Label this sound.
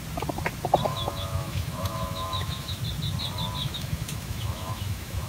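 animal calls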